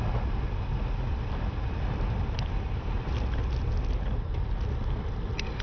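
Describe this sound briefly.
Steady wind rumbling on the microphone of a moving rider, with road noise underneath.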